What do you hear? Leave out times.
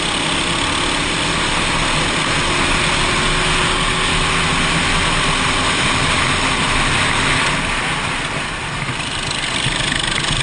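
Go-kart engine running at racing speed, recorded from a camera mounted on the kart, with wind and road noise and the engine note rising and falling with the throttle.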